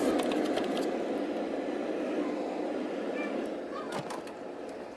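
A steady rushing hum with scattered clicks and rustles as items are handled inside a freezer.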